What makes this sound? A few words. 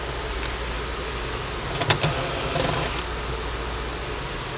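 cordless driver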